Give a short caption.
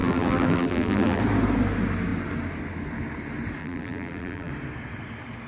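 A motor vehicle passes by on a road.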